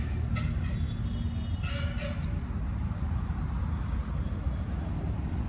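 Steady low rumble of wind buffeting the phone's microphone along with road traffic, heard while walking outdoors. Two short higher-pitched sounds come about one second and two seconds in. The sound cuts off abruptly to silence just before the end.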